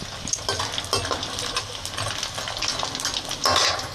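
Pieces of gond (edible gum) frying in ghee in a metal kadhai, sizzling steadily, while a steel ladle stirs them and clicks and scrapes against the pan. The sound gets louder for a moment about three and a half seconds in.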